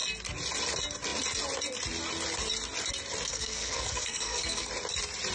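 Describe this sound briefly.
Cockle shells clattering against each other and the stainless steel pot as they are stirred with a metal spoon, with a sizzle under them.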